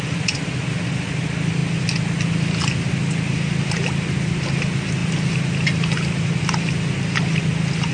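Steady low hum of a boat motor running, with scattered light clicks and taps on top.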